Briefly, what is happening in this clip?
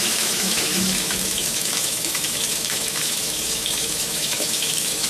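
Skin-on red snapper fillet frying skin-side down in hot grapeseed oil in a nonstick pan: a steady hiss of sizzling.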